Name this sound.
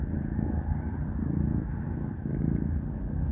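cat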